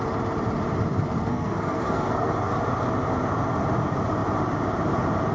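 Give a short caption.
Class 43 HST power car's diesel engine running steadily.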